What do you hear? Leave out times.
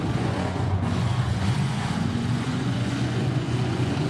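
Several demolition derby cars' engines running together and revving up and down, with a few sharp bangs of cars smashing into one another.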